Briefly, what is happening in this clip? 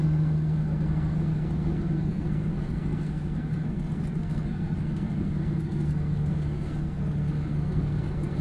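Caterpillar C-15 Acert diesel of a Peterbilt 379 running steadily while the truck drives down the road, heard inside the cab as a constant low engine hum mixed with road noise.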